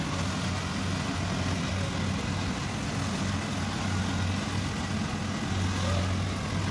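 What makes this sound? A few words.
combine harvester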